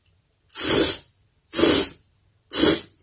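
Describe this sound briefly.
Noodle slurping.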